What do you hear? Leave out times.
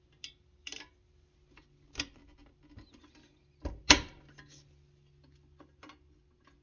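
Light clicks, taps and scrapes of painted pressed-steel toy truck bed parts being handled and fitted together.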